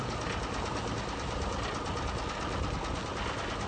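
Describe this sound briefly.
A click.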